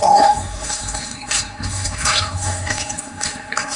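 Hands kneading a very soft, wet maida and semolina dough in a steel plate: irregular wet squelching and slapping. There is a sharper, louder wet slap just after the start.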